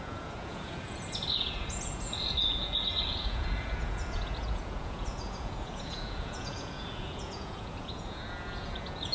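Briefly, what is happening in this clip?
Wild birds chirping and calling over a steady outdoor background hiss.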